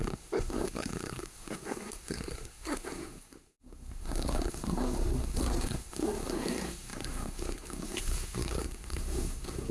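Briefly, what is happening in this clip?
Domestic cat purring contentedly, a low steady purr that swells and fades in slow waves with its breathing.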